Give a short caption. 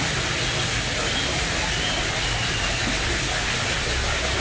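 Steady background hiss with an uneven low rumble, and a few faint, short high chirps scattered through it.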